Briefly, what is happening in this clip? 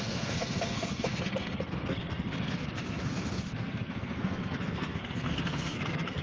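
Many motor scooter engines idling and running together in a steady, dense drone.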